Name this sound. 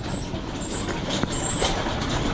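wind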